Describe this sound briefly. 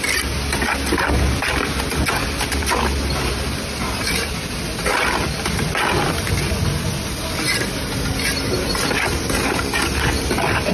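Steel trowel scraping and scooping wet mortar and tapping clay bricks into their mortar bed: an irregular run of scrapes, clicks and knocks.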